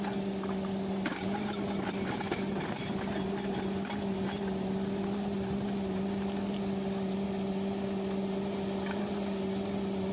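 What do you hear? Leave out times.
Doosan DX-series crawler excavator's diesel engine running under load with a steady drone that holds one pitch, while its single-shank ripper tooth breaks rock, giving scattered cracks and scrapes of stone.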